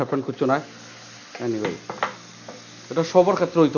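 Spiced curry sizzling in a nonstick pan while a wooden spatula stirs and scrapes through it. A man's voice comes and goes over it.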